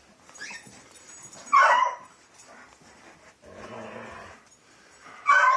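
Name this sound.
dog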